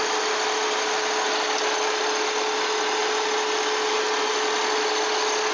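2003 Ford Windstar's 3.8-litre V6 idling steadily with the air conditioning on, running smooth with no knocks. One steady whining tone over an even hiss.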